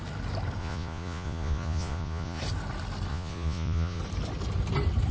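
A fishing boat's engine running with a low steady rumble, with a few sharp clicks about two seconds in and again near the end.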